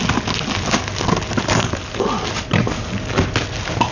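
Plastic bubble wrap crinkling and crackling as hands handle a wrapped parcel, in irregular bursts with a few sharper snaps.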